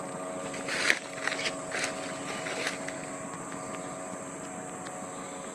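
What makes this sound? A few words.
footsteps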